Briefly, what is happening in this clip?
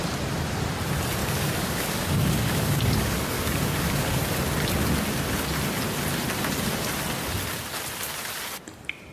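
Thunderstorm soundtrack: steady heavy rain with low rolls of thunder.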